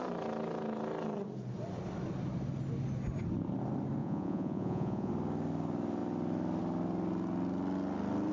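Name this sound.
truck engine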